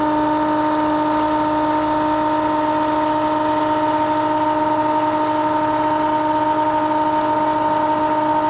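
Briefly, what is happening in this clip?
Milwaukee transfer pump running steadily, pumping water through its hoses, with a constant motor hum.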